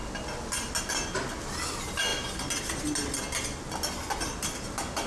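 Irregular sharp metal clinks and taps of utensils at a teppanyaki griddle, the loudest about one and a half seconds in, over a steady background hiss.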